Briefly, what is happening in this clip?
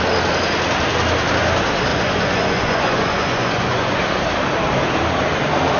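City street traffic: cars running and passing.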